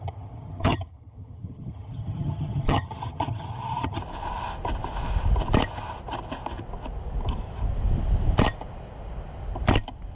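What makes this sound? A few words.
gunshot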